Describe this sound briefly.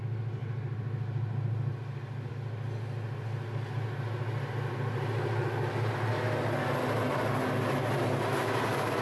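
Grain train's diesel locomotive running with a steady deep hum.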